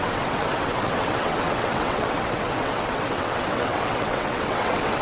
安農溪, 三星鄉大隱村 - Under the bridge
Streams and swallows, Stream after Typhoon, Traffic Sound, Under the bridge
Zoom H6 MS+ Rode NT4